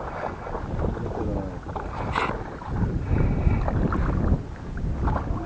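A small hooked pike splashing and thrashing at the surface beside a boat while it is reeled in on a spinning rod, with short sharp splashes and clicks of rod and reel handling and one sharp click about two seconds in. Wind buffets the microphone, strongest in the middle.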